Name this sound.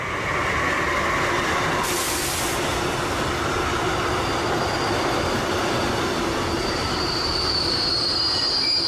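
train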